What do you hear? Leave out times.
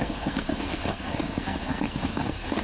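Oxalic acid gurgling and popping as it boils in a heated copper-tube vaporizer: a dense, irregular patter of small pops that goes on steadily. It is the sign that all the water is gone and the acid is fully sublimating into vapor.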